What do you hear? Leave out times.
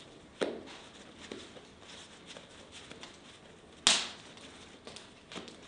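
Irregular knocks and light clatter of objects being handled.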